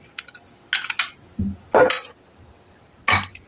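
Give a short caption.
Scattered small clicks and taps of a plastic toy train engine being taken apart with screwdrivers: tools working its tiny screws and small screws set down on the table.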